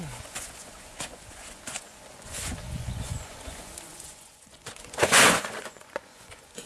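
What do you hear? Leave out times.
Pitchfork working dry, half-composted grass, with scattered crackling and rustling.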